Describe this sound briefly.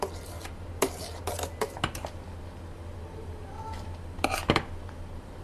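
Metal utensil clinking and knocking against a stainless steel saucepan while thin noodles are stirred and lifted in the water, a few sharp knocks at a time, over a steady low hum.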